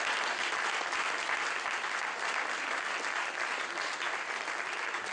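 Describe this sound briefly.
Audience applauding, a dense patter of many hands clapping.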